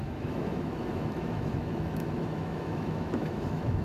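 Excavator engine running steadily with a low rumble.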